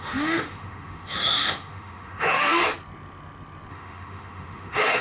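The robot arm's small geared motors whirring in five short spurts of about half a second each, at uneven intervals, as the arm is jogged down a little at a time.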